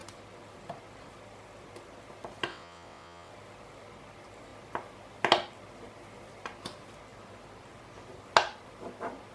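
Small metal magnetic balls clicking against one another as they are pressed and snapped into a wheel, about ten sharp clicks at irregular intervals, the loudest near the end.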